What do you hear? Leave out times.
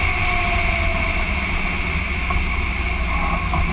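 Motorcycle riding at road speed, heard from a camera mounted on the bike.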